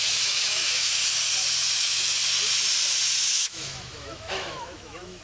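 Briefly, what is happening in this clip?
Steam locomotives venting steam.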